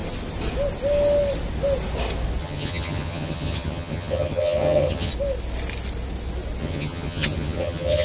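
A dove cooing: a three-note phrase, short, long and short, repeated three times about three and a half seconds apart, over a low steady hum.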